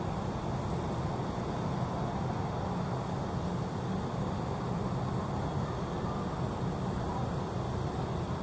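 Steady, unbroken low vehicle rumble with no distinct events.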